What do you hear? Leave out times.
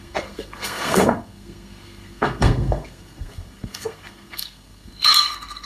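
Kitchen handling sounds: a few short rustles and knocks.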